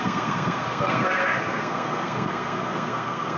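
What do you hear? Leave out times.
Indistinct voices over a steady background hum.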